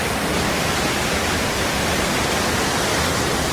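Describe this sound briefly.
Waterfall and whitewater rapids rushing with a loud, steady, even noise and no breaks.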